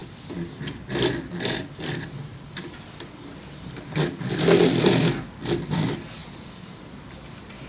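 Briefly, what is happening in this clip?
A plastic Lego car being handled and moved about on a wooden tabletop.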